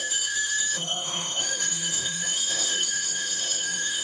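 Temple bells ringing continuously in a steady high jangle, with faint voices underneath.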